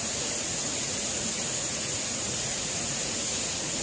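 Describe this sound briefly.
Steady, unbroken rush of a waterfall, with a constant high hiss on top.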